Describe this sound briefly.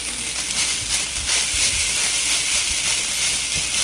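Java fried rice sizzling steadily in a nonstick frying pan while a silicone spatula stirs and turns it, with soft scraping and scattered light knocks against the pan.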